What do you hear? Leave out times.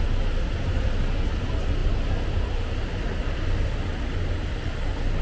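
Parked coaches' engines idling: a steady low rumble with a constant hum.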